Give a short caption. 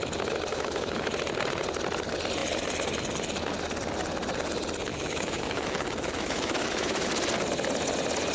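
Black Hawk helicopter running close by on the ground, its rotor and turbine noise loud and steady with a faint high whine, while the rotor wash blows across the microphone.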